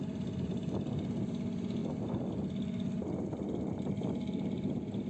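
Boat engine running steadily on the river, a constant low hum, with wind buffeting the microphone.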